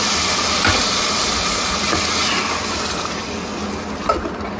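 Milk and cream sizzling as they hit a hot pan of roasted semolina, a steady hiss that thins out in the last couple of seconds. A steel ladle clinks against the pan about three times, sharpest at the first.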